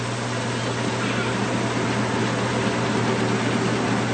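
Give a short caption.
Panda PAN56MGW2 portable washing machine filling: water running into the tub over a steady low hum.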